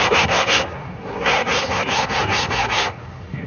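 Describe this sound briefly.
A damp cloth scrubbed rapidly back and forth against a car's fabric headliner: a quick rasping rub in three spells.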